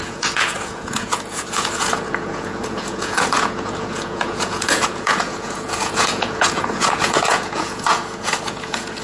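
Clear plastic blister pack of a Hot Wheels die-cast car being pried and peeled off its cardboard backing card: irregular crinkles and sharp plastic clicks, with several louder snaps spread through.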